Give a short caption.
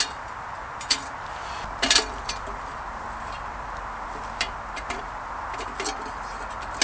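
Small titanium wood-burning firebox stove being loaded with twigs and lit: scattered sharp snaps and clicks of sticks being broken and dropped into it.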